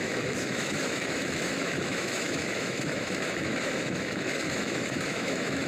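Heavy rain pelting a moving car's roof and windshield in a severe thunderstorm: a steady, dense patter of drops.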